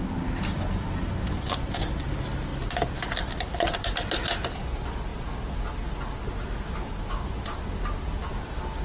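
A red plastic cup being picked up and handled in a gloved hand, giving a quick run of sharp plastic clicks and crackles about one and a half to four and a half seconds in.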